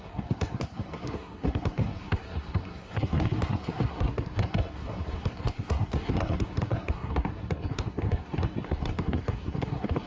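Large fireworks display: many shells bursting in rapid, overlapping booms and cracks, several a second, over a continuous low rumble.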